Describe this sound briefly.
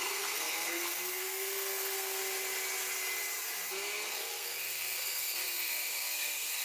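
Angle grinder with a flap disc grinding steel welds.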